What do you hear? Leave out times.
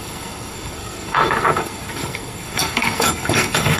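Hands handling small metal vice parts and the cardboard packaging as the wire bobbin cradle is lifted from its box insert. The sounds are light clicks and taps.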